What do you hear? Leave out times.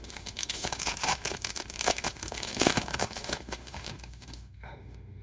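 Wrapper of a Topps baseball card pack being torn open and crinkled by hand.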